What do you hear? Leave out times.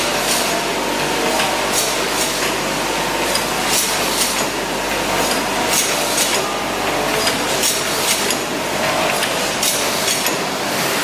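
Canned-powder filling and seaming line running: cans clinking and knocking along stainless conveyors and through the seamer's rotary star-wheel, with frequent irregular clicks over a steady machine hum.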